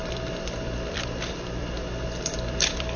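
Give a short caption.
Half a lemon squeezed by hand over a mixing bowl: a few faint wet clicks and crackles from the fruit, over a steady low hum.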